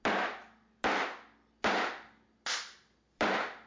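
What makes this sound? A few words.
flamenco footwork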